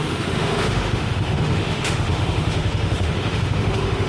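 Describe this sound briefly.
An engine idling with a low, steady rumble, with a few light clicks and knocks.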